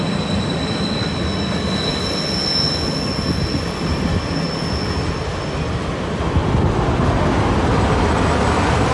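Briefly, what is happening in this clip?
Union Pacific Big Boy No. 4014 steam locomotive sounding its chord whistle in three long blasts, the last one shorter.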